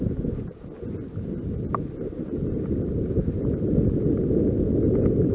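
Wind buffeting the microphone over the rumble of mountain bike tyres on a dirt trail, growing louder as the bike picks up speed. A single short tick about one and a half seconds in.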